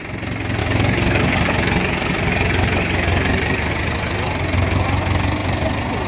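Mahindra tractor's diesel engine running steadily, getting louder about half a second in, while it powers the tractor-mounted crane that holds a concrete fence pole on a chain.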